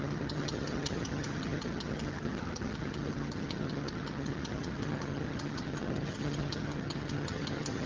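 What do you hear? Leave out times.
Pulsed jewelry laser welding machine welding thin brass. Rapid sharp clicks come from the laser pulses, over the machine's steady hum and fan rush.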